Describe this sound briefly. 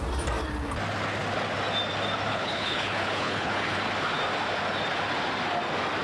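Loud, steady mechanical din of heavy construction machinery, set going by a control that was not supposed to be touched.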